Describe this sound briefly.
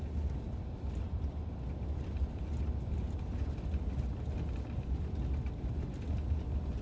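Campervan driving slowly along a gravel farm track, heard from inside the cab.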